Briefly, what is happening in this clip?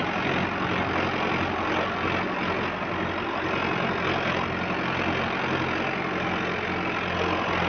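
Steady tractor-engine idling sound, played for a toy tractor rather than made by a real engine.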